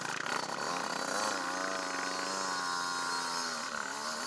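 Dirt bike engine revving as the bike pulls away on the trail. Its pitch climbs about one and a half seconds in, eases briefly near four seconds, then climbs again.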